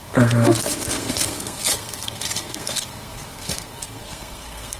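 Paper baseball cards being flipped and slid against one another in the hand, giving scattered light clicks and rustles. A brief hum from a man's voice about half a second in.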